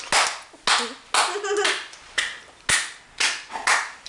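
Hands clapping: about eight sharp claps at an even pace, roughly two a second.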